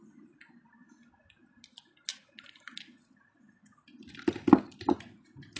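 Small glass nail polish bottles being handled and set down on a plastic surface, with scattered light clicks and a louder cluster of knocks about three-quarters of the way through.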